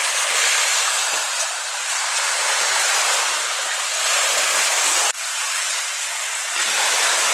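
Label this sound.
sea waves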